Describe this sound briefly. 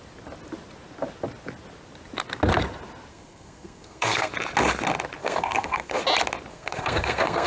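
A hooked bass splashing at the water's surface as it is brought to the kayak.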